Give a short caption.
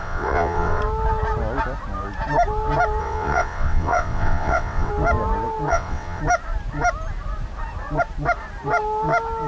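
A large flock of geese honking.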